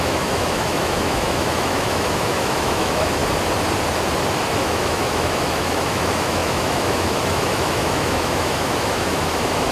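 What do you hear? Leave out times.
Steady rush of a fast, muddy river in flood, swollen by torrential rain.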